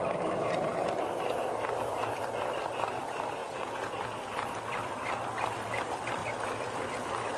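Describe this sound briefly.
G-scale model train rolling along garden railway track, heard up close from a camera riding on one of its cars: a steady rolling rush with many quick clicks from the wheels on the track and a low hum underneath.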